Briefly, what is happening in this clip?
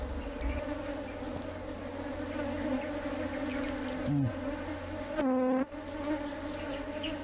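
Honeybees buzzing steadily around their opened ground nest.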